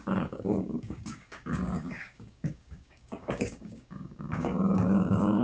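Italian Greyhounds growling in play during a tug-of-war over a toy: a string of short growls, then a longer, louder growl about four and a half seconds in.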